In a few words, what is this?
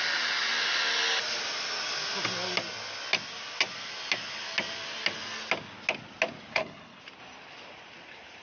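hammer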